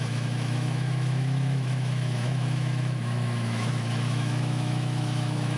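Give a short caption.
Rally car engine heard from inside the cabin, driven hard, its revs rising and falling through the gears.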